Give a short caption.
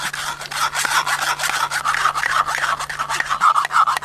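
Thick potato-and-sago batter being rubbed and scraped through a stainless steel mesh strainer.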